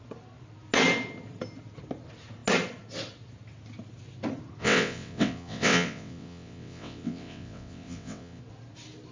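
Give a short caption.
A whole husked coconut held in the hand and struck with a knife to crack its shell.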